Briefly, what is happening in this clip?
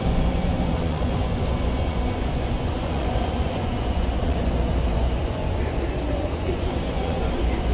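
Transmilenio bus engine and drivetrain running, heard from inside the cabin at the front, with a deep rumble and whining tones that swell and fade as the bus slows and pulls away.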